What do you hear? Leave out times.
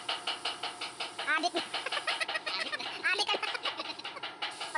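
Compressed-air paint spray gun hissing as it sprays a van's body.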